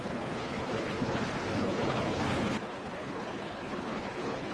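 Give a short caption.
Steady wash of ocean surf against a rocky coast.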